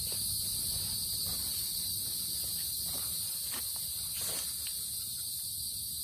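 Steady, high-pitched chorus of insects, unbroken throughout, over a low rumble with a few faint knocks.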